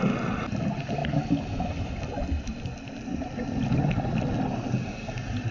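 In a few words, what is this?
scuba bubbles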